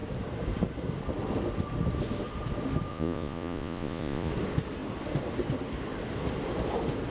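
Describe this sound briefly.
Train wheels on rails heard at an open coach window: a steady rumble and clatter of wheels over rail joints as another train's coaches pass on the next track.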